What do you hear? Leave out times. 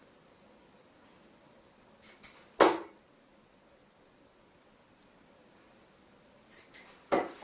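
Harrows Elite 23g 90% tungsten steel-tip darts thrown one at a time into a dartboard.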